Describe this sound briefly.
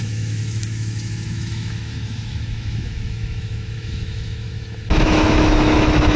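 Big Bud articulated tractor's big diesel engine running steadily under load as it pulls a wide moldboard plow past.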